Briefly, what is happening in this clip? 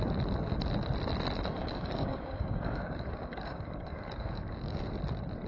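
Wind buffeting the microphone of a camera on a moving bicycle, with road and tyre noise underneath and a thin steady high whine.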